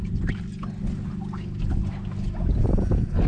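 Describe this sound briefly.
A small boat's motor running steadily, with wind buffeting the microphone and a few knocks.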